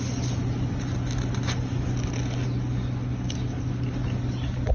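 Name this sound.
hum and knocks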